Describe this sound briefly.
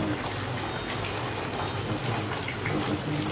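Heavy rain falling steadily, a constant hiss with many individual drops ticking close by.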